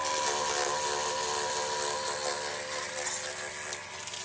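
Small electric diaphragm water pump running with a steady whine, pumping water again now that a stone blocking its inlet has been cleared, with a hiss of water spraying from a hose spray gun.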